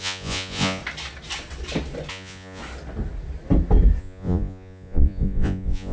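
A run of light knocks and clicks, then several louder, dull thumps about three and a half seconds in, as timber is handled and fitted against the stud framing inside a wall opening.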